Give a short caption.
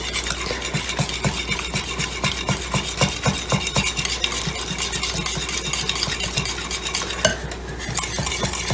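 Wire balloon whisk beating yogurt into eggs in a mixing bowl.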